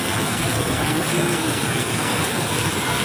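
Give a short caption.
Water jets of an ornamental fountain splashing into their basin: a steady rushing noise.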